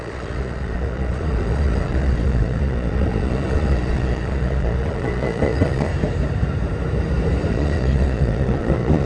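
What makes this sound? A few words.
passenger train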